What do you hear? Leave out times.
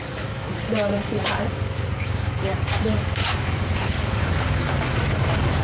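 Steady high-pitched drone of insects.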